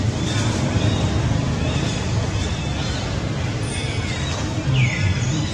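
Several short, high chirping calls, a few gliding down in pitch, over a steady low background rumble.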